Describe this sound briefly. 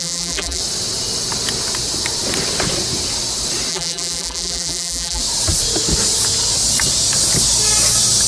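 Steady high-pitched chorus of insects buzzing in roadside jungle scrub.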